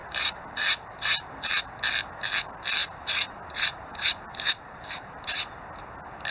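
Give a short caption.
Small sanding stick rubbed back and forth along the edge of a brass photoetch part, taking off the nubs left from cutting it off the fret.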